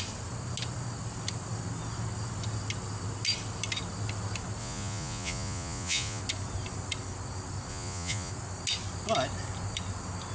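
Sharp metallic clicks at irregular intervals from a hand-crank winch's ratchet as the cable is let out to lower a heavy load. A steady chorus of crickets runs underneath.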